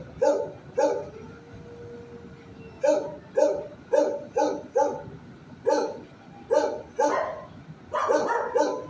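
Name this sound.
dog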